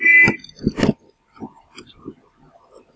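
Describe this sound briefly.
Computer keyboard keystrokes: irregular clicks and knocks while typing, three of them louder than the rest.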